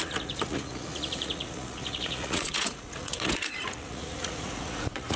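A key unlocking a door: a short run of fast small clicks as the lock turns, then a few sharper clacks of the latch and door as it is opened.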